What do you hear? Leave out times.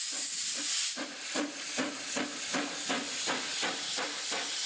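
GWR steam railmotor No.93 getting under way with loud steam hissing.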